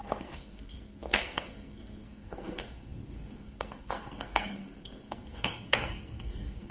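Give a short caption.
Irregular light clicks and knocks of small hard parts being handled: trimmer attachments being fitted into their stand one after another.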